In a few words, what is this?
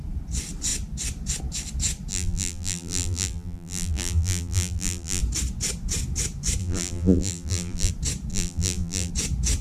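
brush scrubbing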